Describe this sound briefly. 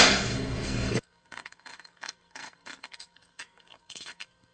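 Screwdriver prying a cast epoxy resin bowl out of its mould.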